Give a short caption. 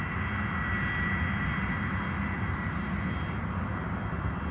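Pilatus PC-24's twin Williams FJ44 turbofan engines running at taxi power: a steady rushing jet noise with a high whine.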